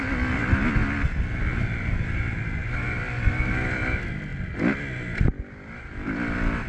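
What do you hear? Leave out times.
Kawasaki KX250F motocross bike's single-cylinder four-stroke engine heard from on board, revving up and falling off again and again as the rider works the throttle and gears around the dirt track, with a few sharp knocks along the way.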